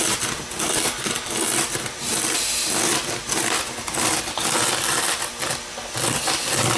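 Fingertip dragged through loose crushed-granite model railroad ballast over plastic track ties: a faint gritty scraping in short repeated strokes, with one sharper click about three and a half seconds in.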